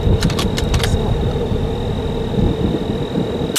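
Two sharp cracks of an air rifle being fired, one at the start and one about three and a half seconds in, with a quick run of metallic clicks about half a second in. A low steady rumble and a thin high whine run underneath.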